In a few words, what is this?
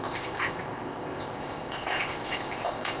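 laptop connector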